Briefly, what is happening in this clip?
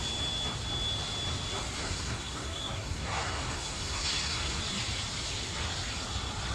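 Baldwin steam locomotive 5917 working a train away into the distance: a steady steam hiss over a low rumble, with a few faint swells of exhaust.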